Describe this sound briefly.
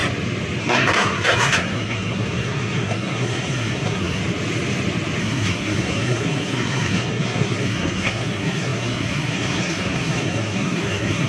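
Stainless steel plates clinking and clattering against each other as they are stacked at a sink.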